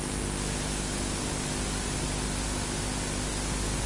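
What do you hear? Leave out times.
Steady hiss with a low, unchanging hum underneath and no other sound: the background noise of an old video recording.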